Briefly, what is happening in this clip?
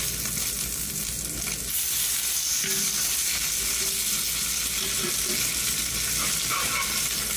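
Salmon croquettes sizzling as they fry in a cast iron skillet, with a few brief scrapes of a metal spatula and tongs in the pan as they are turned.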